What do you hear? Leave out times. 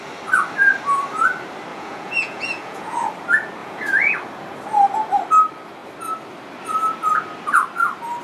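Pied butcherbird singing: phrases of short, fluting whistled notes that slide up and down in pitch, with brief pauses between phrases, over a steady background hiss.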